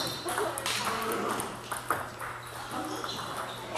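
Table tennis balls clicking on tables and bats: one sharp, ringing ping right at the start, then scattered lighter ticks from rallies on other tables, and another click near the end.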